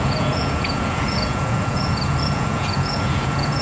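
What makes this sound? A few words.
cricket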